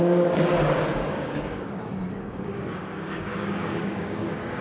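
Rally car engine fading quickly as the car drives away on gravel, then the fainter, steady engine note of another rally car in the distance.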